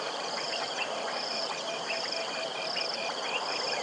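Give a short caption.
A night chorus of insects and frogs at a waterhole: a steady high trilling, with a high pulsing call repeated in an even rhythm and short clicking calls scattered through.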